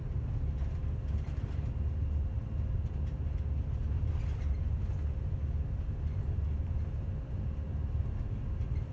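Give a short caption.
Route bus heard from inside the cabin while driving: a steady engine drone with road rumble.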